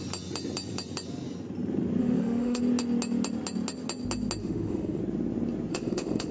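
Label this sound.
metal clicks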